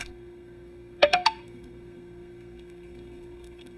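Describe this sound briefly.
A cat chewing and licking fish from a person's hand, faint small wet clicks, over a steady low hum.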